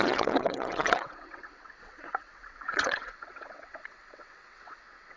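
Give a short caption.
A person plunging into a waterfall pool.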